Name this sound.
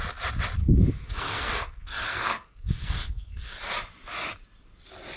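tearing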